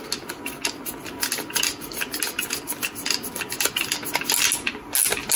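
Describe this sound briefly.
Screwdriver turning a screw into a Winchester Model 12 shotgun's receiver.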